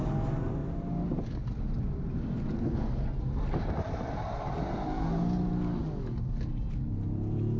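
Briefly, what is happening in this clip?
Toyota GR Yaris's turbocharged 1.6-litre three-cylinder engine heard from inside the cabin, driven hard: the engine note rises and drops back several times as the car accelerates, shifts and slows.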